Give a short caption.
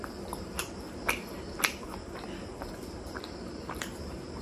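Close-miked eating sounds: irregular wet clicks and smacks of chewing and of fingers picking through thick curry gravy.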